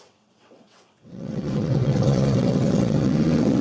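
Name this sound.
motorcycle engine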